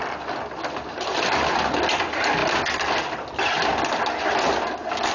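Rod hockey game in play: a dense, uneven clatter of metal rods sliding and spinning in the board, with the players and puck clicking and knocking against it.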